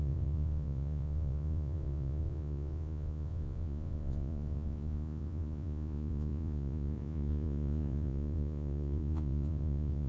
Unknown crackling in the beginning(ants?), then a powered glider starts to spin around.